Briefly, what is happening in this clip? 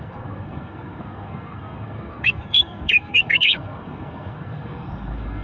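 Male common bulbul singing.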